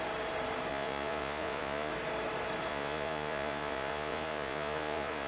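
Cooling fans of a Dell PowerEdge R240 1U server running steadily: an even rushing noise with a couple of steady whining tones.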